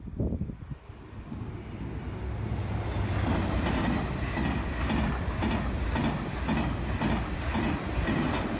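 TGV Duplex high-speed train passing at speed: a rush that grows louder over the first few seconds, then the wheels clattering in a regular rhythm of about three beats every two seconds.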